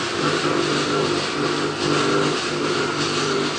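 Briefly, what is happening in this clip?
Drum coffee roaster running: a steady machine hum over an even rushing noise from its motor and gas burner.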